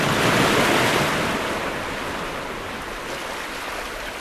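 Ocean surf washing in, swelling up quickly at the start and then settling into a steady, softer wash.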